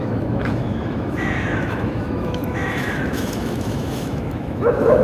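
Crows cawing: a few separate calls, the loudest just before the end.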